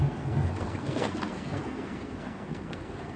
On the beach, Hiddensee - water between rocks at night. [I used the Hi-MD-recorder Sony MZ-NH900 with external microphone Beyerdynamic MCE 82]
Insel Hiddensee, Germany, 16 October, ~22:00